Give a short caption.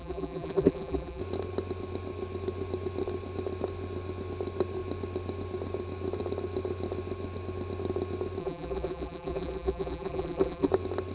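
Hard disk drive with a physically damaged disk assembly, powered and running: a steady whirring hum overlaid by a fast, irregular run of clicks and ticks, the clicking a damaged drive makes when it cannot be accessed.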